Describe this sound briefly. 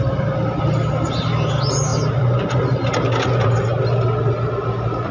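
Caterpillar hydraulic excavator's diesel engine running steadily as it loads a dump truck.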